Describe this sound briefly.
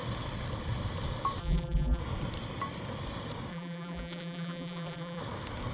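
Steady hiss of a portable gas camp burner running under a cast iron skillet, with wind buffeting the microphone in gusts several times.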